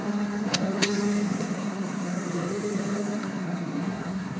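Track-hoe (excavator) engine running steadily under load, with a higher steady whine that stops about three and a half seconds in and two sharp clicks about a second in.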